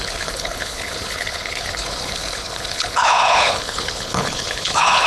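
Pieces of scorpionfish carcass frying in olive oil in a pan over high heat: a steady low sizzle, with two louder, rougher bursts about three and five seconds in.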